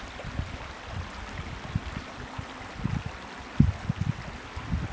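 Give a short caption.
A small shallow stream trickling steadily over a rocky bed.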